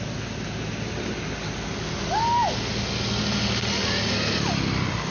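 Vehicle engine running steadily on a dirt road. A little after halfway comes a short whistle that rises and falls, with a fainter one near the end.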